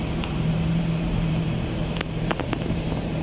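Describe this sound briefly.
Steady low hum of cooling machinery.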